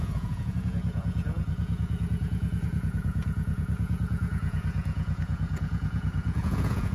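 Honda Shadow 1100 V-twin engine idling. Just after the choke is pushed off, the fast choked idle drops to a slower, evenly pulsing beat, with a brief rise in engine speed near the end.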